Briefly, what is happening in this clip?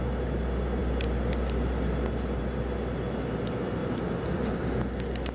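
Steady cabin drone of an ATR 72-200 turboprop in flight, heard from a passenger seat: a deep, constant hum from the engines and propellers under an even rush of airflow.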